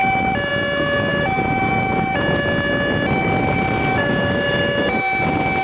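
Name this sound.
siren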